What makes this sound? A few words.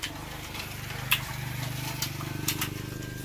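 engine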